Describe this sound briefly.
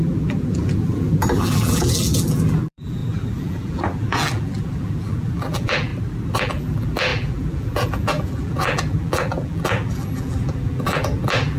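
Kitchen knife chopping red bell pepper on a plastic cutting board.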